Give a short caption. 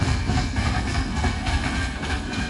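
Freight train of loaded container flat wagons rolling past on the rails.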